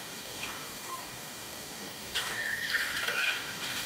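Water poured from a plastic jug splashes into an aluminium bowl as a roasted taro is rinsed by hand. It starts a little past halfway through, after a couple of seconds of faint small sounds.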